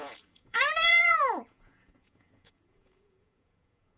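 A short raspy burst, then one loud meow-like call that arches up and falls away, lasting just under a second.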